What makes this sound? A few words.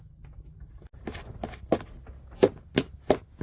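spoon on bowl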